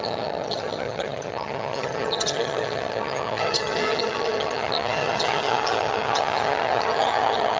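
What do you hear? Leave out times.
Live basketball game sound: the ball bouncing on the hardwood court and scattered sharp knocks of play.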